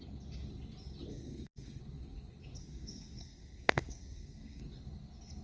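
Outdoor field ambience: a steady low rumble with faint, scattered bird chirps, and one sharp click about three and a half seconds in. The sound cuts out completely twice for an instant, where the recorded clips are joined.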